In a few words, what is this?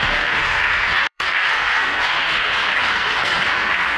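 audience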